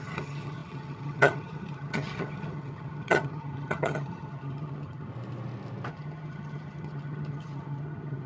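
Metal spatulas scraping cooked spinach off a steel griddle top and clinking against a stainless steel mixing bowl: a handful of sharp metallic clinks over a steady low hum.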